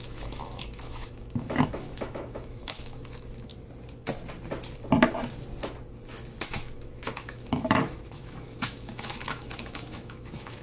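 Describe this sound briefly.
Paper and plastic packaging being handled and unwrapped, a continuous crinkling with louder irregular rustles scattered through.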